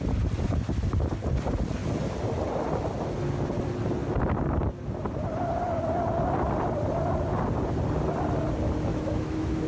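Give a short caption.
Small boat's motor running under way through fast river current, with wind buffeting the microphone and rushing water.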